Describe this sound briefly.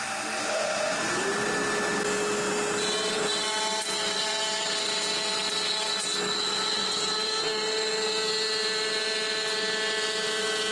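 CNC router's trim-router spindle on an Onefinity Journeyman.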